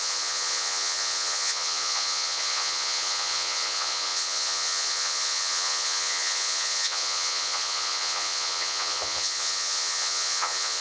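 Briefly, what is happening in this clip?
Sawmill band saw running and cutting through a crooked log: a loud, steady high hiss, with a few faint knocks.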